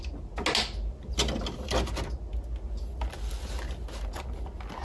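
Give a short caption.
Unboxing handling sounds: plastic wrap and toy packaging crinkling in stretches, with many sharp taps and clicks of fingernails, cardboard and small plastic toy pieces.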